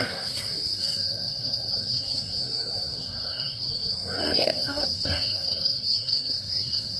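Crickets chirring steadily in the background, with a few soft knocks from the machine being handled about four to five seconds in.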